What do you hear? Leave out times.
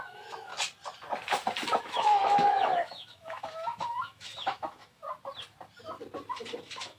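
Bangkok-type gamecock roosters clucking in short, quick runs.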